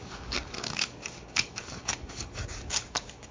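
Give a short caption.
Scissors cutting through paper: a long run of irregular snips with short pauses between them.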